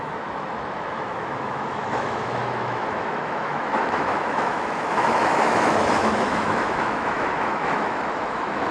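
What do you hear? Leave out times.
Steady urban traffic noise with vehicles passing.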